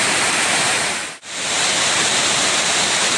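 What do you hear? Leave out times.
Waterfall and fast, swollen stream water rushing over rocks in a steady, loud rush.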